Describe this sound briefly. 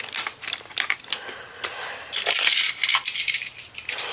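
Small plastic toy-train pieces and cargo crates being handled, clicking, rattling and scraping against each other in several bursts.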